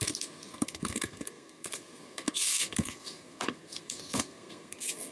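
Typing on a computer keyboard: an irregular run of key clicks as a line of code is entered and the script is run. There is a brief, louder hiss about halfway through.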